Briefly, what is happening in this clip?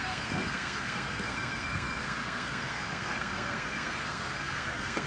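Steady flight-deck jet engine noise: a constant rushing hum with a high steady whine over it.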